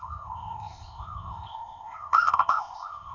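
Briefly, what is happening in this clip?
Zebra dove (perkutut) cooing.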